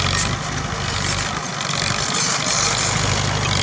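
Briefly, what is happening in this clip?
Komatsu D31P bulldozer's diesel engine running under load as the dozer pushes crushed limestone rubble with its blade, with clattering and scraping from the tracks and rock.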